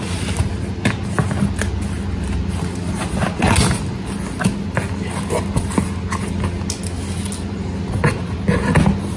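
Cardboard shipping box being opened by hand: packing tape peeled and cardboard flaps pulled apart, scattered rustles and knocks with one louder burst about three and a half seconds in.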